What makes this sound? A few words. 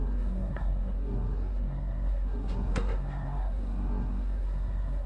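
boat engine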